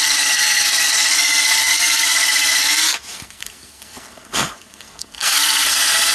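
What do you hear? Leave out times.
Cordless drill spinning a wire wheel brush against a rusty brake caliper carrier, scrubbing off rust and dirt. It runs in four bursts with short pauses between, a steady whine whose pitch wavers in the last burst.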